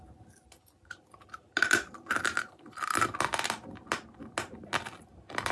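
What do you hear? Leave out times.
A block of white pressed chalk being bitten and chewed: a rapid run of sharp, crisp crunches.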